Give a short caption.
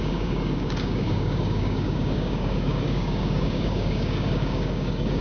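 A lash-up of five GE diesel-electric freight locomotives working hard under load up a steep grade, a steady deep engine drone that grows slowly louder as the train approaches.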